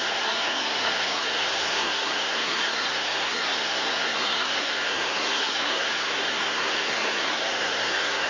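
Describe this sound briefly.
Airliner jet engines running steadily: a broad, even rush of noise with a steady high whine over it.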